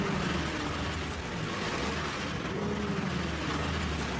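Pickup truck engine revving up and back down twice, with the hiss of its tyres spinning on a wet, slippery skid pan. The wheels are spinning without grip: the truck is too light over its driven rear wheels to get traction.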